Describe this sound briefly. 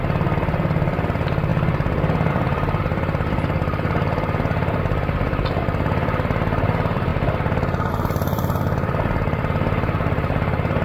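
Predator 212 single-cylinder four-stroke engine on a small swamp-runner surface-drive motor running steadily at cruising throttle, pushing the boat through the water.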